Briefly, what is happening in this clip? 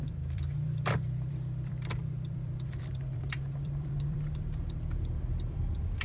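Steady low engine and road hum inside a 2016 Honda Civic's cabin while driving, with the turn-signal indicator ticking at an even pace and a few sharper clicks.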